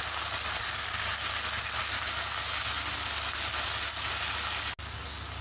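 Sliced onions and ginger-garlic paste sizzling in hot mustard oil in a wok as they are stirred with a spatula, a steady frying hiss. It drops suddenly to a quieter level about four and a half seconds in.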